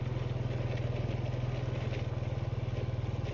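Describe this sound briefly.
Honda motor scooter's engine running steadily while being ridden at low speed, with the crunch of tyres on a rough dirt road and occasional short knocks from bumps.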